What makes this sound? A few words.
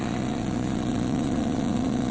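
meat dicing machine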